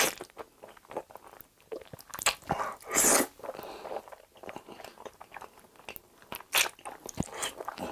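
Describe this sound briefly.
Close-miked eating: black bean sauce noodles slurped and chewed.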